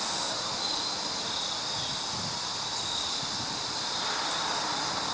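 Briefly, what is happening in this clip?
Crickets trilling in a continuous high-pitched chorus.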